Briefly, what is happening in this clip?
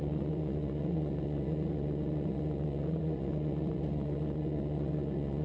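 Hughes 269 light helicopter's piston engine and rotors running steadily: a loud, constant drone with a strong low hum that holds the same pitch throughout.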